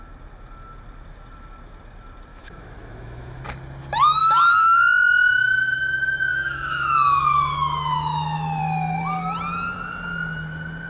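Ambulance siren switched on about four seconds in: it sweeps up quickly, holds, falls slowly for several seconds and rises again near the end in a slow wail, over the low hum of the ambulance's engine as it drives off.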